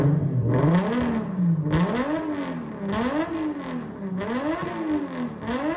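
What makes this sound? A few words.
car engine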